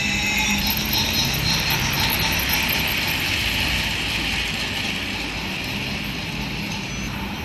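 Toy train running along plastic track: its small geared motor whirs and its wheels clatter over the rails. It gets louder and clattery as it passes close, about a half to three and a half seconds in, then fades as it moves away.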